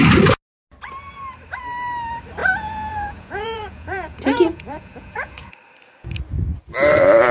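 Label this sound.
animals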